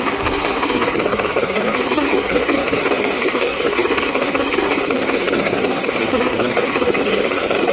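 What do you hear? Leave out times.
Diesel engine idling steadily with a fast, even clatter.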